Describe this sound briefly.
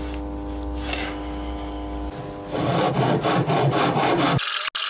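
Hand file rasping along the edge of a wooden cutting board in runs of back-and-forth strokes, broken up by abrupt cuts, with a faint steady hum between the runs.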